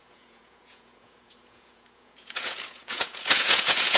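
Plastic zip-top bag of cornmeal crinkling and rustling as fish fillets are put in to be coated. The bag is quiet for the first two and a half seconds, then the crinkling starts and grows loud.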